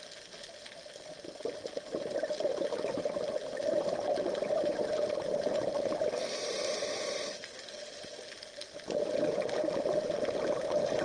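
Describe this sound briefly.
Scuba diver's regulator breathing underwater: three long bursts of exhaled bubbles with quieter pauses between, each burst ending in a brief high hiss.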